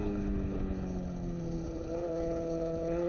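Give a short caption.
Suzuki GSX-R sportbike engine heard on board, its revs climbing and dropping over and over as the throttle is opened and closed through a run of bends.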